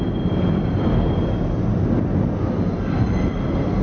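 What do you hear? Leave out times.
R62A subway train on the 1 line rolling into the South Ferry loop station, with a heavy steady rumble of wheels on rail. A high wheel squeal comes and goes over the first two-thirds or so, from the wheels grinding through the loop's tight curve.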